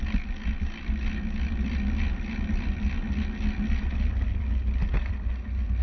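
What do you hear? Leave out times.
Wind buffeting the microphone of an action camera on a mountain bike moving along a paved road: a constant, heavy low rumble.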